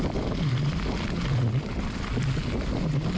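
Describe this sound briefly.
Steady wind buffeting the microphone of a handlebar-mounted camera while a mountain bike is ridden along a dirt trail, with a low rumble from the bike moving over the ground.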